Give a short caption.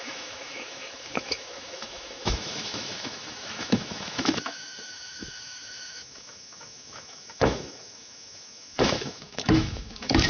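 Hatchet chopping into bamboo.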